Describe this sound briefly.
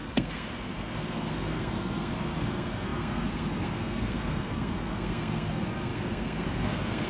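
Steady hum of industrial machinery with low droning tones.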